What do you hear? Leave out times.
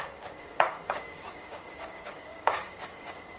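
Kitchen knife mincing garlic on a wooden cutting board.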